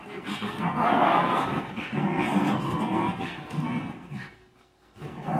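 Schnauzers play-growling as they chase and wrestle, a rough, near-continuous growling that breaks off briefly about three-quarters of the way through, then starts again.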